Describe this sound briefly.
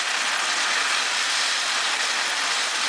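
Homemade friction welder running: an electric motor spins a steel rod pressed end-on against a fixed steel rod, giving a loud, steady grinding hiss of metal rubbing on metal as the joint heats to a red glow.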